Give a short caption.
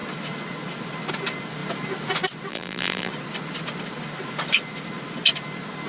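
Clicks, taps and knocks of hands working on a hanging LED tube light fixture.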